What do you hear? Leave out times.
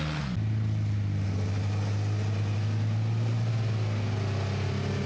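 A lifted Suzuki Samurai's engine revs up and holds at steady revs under load as it crawls over the obstacle.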